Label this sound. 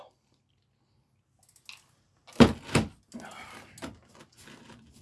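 ice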